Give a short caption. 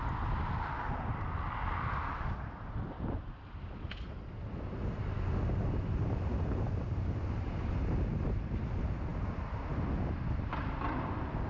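Wind buffeting the microphone over street traffic noise: a steady low rumble.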